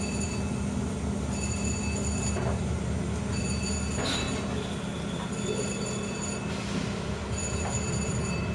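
Passenger railcars rolling slowly apart on the track, with a steady low hum and thin high-pitched wheel squeals that come and go. One sharp metallic clank comes about four seconds in.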